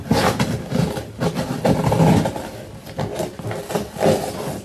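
Scissors cutting and scraping through packing tape on a cardboard shipping box, in irregular rustling strokes. The loudest comes a little past two seconds in, and a sharp click about four seconds in.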